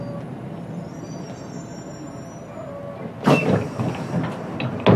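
Scania bus idling at a stop, with two loud thumps near the end as its pneumatic doors shut.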